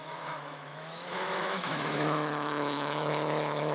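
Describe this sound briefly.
Two rally cars passing flat out on a gravel stage.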